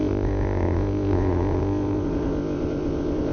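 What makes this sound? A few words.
motorcycle engine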